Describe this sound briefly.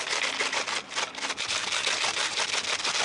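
Kitchen knife chopping sukuma wiki greens and slicing tomatoes on a wooden cutting board: a fast, uneven run of sharp taps on the wood.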